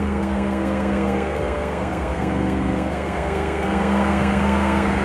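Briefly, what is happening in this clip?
Supercharged 6.2-litre LT5 V8 running under load on an engine dyno, holding a steady pitch and growing louder.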